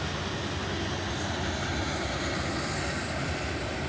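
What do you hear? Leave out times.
Freight cars of a fast Union Pacific manifest train, double-stack container well cars and covered hoppers, rolling past. Their steel wheels on the rails make a loud, steady rumble.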